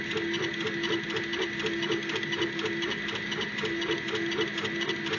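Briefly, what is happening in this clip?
40-watt CO2 laser engraver with a rotary attachment running as it engraves a wooden dowel. Its motors give a steady whine with a fast, even mechanical ticking as the head scans back and forth.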